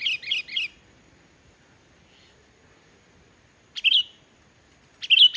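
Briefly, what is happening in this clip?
Sooty-headed bulbul singing.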